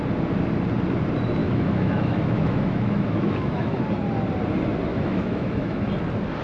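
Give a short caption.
Steady drone of a bus engine and road noise, heard from inside the moving bus, with voices in the background.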